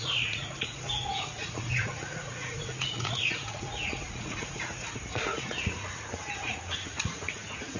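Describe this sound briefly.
Small birds chirping over and over.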